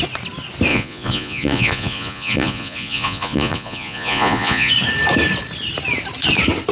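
Chickens clucking, with many short, high, falling chirps repeating throughout.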